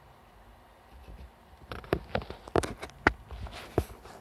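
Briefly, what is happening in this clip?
A pet squirrel scrabbling about and handling hazelnuts.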